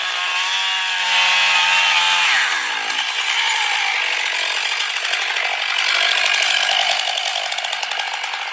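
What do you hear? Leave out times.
Stihl MS 661 Magnum two-stroke chainsaw with a 32-inch bar running hard while cutting into a large ponderosa pine trunk, making the back cut.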